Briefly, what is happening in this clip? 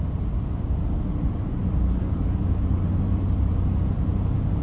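Shuttle bus engine and road noise heard from inside the cabin while driving through a tunnel: a steady low rumble with a faint engine hum that rises and falls a little.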